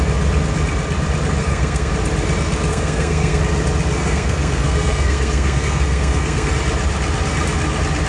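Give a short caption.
Diesel freight locomotives running with a steady low engine drone as a train approaches.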